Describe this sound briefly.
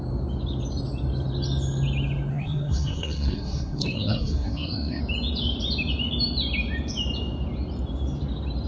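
Many small birds chirping and twittering over a steady low background rumble.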